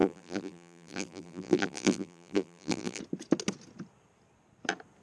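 Quick, irregular clicks, taps and rattles of a small fish being unhooked by hand in a plastic kayak, with small metal tackle clinking. They stop about four seconds in, and one more knock comes near the end.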